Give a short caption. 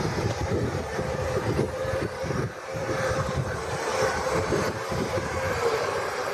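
Wind buffeting the microphone in gusts, over a steady mid-pitched hum from a radio-controlled model tugboat running on the water.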